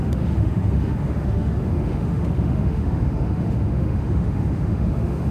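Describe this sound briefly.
Steady low rumble of road and engine noise inside a moving car's cabin at highway speed.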